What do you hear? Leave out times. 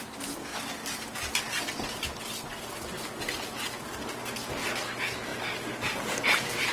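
A dog panting rapidly, with scattered light clicks.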